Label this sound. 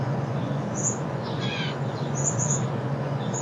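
bird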